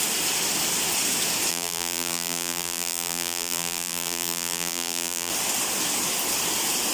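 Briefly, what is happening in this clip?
Heavy rain pouring down steadily, an even constant hiss.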